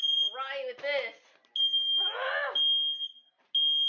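Household smoke alarm going off, set off by smoke from burnt bread: a loud, high-pitched steady tone in long blasts that break off and restart. A voice cries out twice between the blasts.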